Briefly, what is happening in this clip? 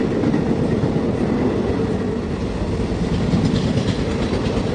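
Passenger trains running past at speed, loud and continuous. First comes the tail of a rake of sleeper coaches.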